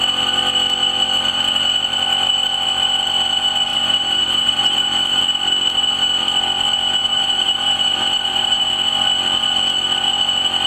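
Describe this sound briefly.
Automatic-feed laser cloth-cutting machine running with its two laser heads cutting fabric: a steady machine hum with a constant high whine over it.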